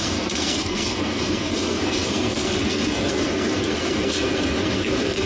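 Steady street-stall din, a low hum of traffic and cooking, with one sharp clatter right at the start and a few faint clinks of metal bowls and utensils later.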